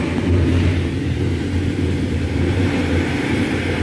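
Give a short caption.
A steady low drone with a faint hiss above it, unbroken throughout.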